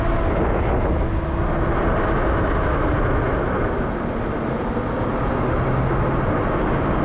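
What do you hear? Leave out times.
Wind rushing over the microphone and tyre roar from a Lyric Cycles Graffiti e-bike riding at road speed.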